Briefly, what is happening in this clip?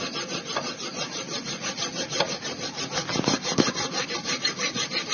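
Flat steel hand file rasping back and forth across the edge of a thin steel knife blade held in a bench vise, in rapid, even strokes. The file is used instead of a grinder because the blade stock is very thin.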